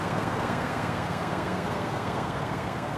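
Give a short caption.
Miniature railway train rolling away along the track: a steady rumble of wheels on rail that slowly fades as it recedes.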